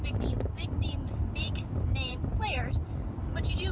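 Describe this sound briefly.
A woman talking over the steady low rumble of a car being driven, heard from inside the cabin.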